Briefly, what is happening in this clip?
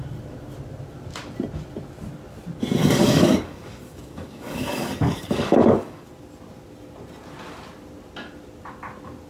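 Handling sounds at a craft table.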